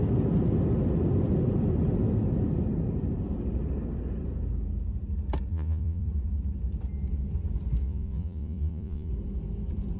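Jet airliner's engines and landing rumble heard from inside the cabin during the landing roll, loud at first, then easing off over the next few seconds as the aircraft slows on the runway. Two sharp clicks a little over halfway through.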